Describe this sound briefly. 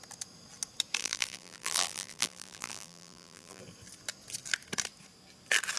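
Bamboo shoot sheaths being torn off by hand.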